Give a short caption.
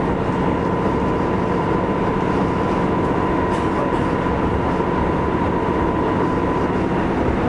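KiHa 75 diesel-hydraulic railcar running at speed, heard from inside the car: a steady diesel engine drone with the rumble of wheels on rail and a high whine.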